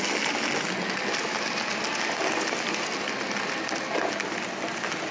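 Knobby tyre rolling over gritty asphalt: a steady crunching noise with many small clicks and rattles scattered through it.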